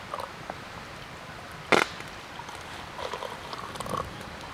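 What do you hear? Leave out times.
Hot tea poured from a kettle into a stainless steel camping mug.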